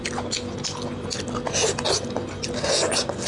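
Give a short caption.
Close-miked mouth sounds of a person eating bone marrow: sucking at the hollow bone pieces.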